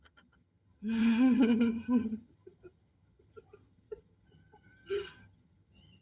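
A woman's laughter trailing off in quick pulses, then her voice held for about a second and a half in a wordless sound, followed by faint clicks and a short breathy laugh near the end.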